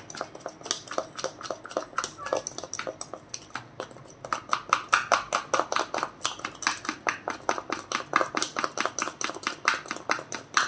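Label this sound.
spoon and cup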